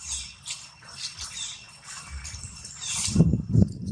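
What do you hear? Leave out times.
Birds chirping and calling repeatedly in the background.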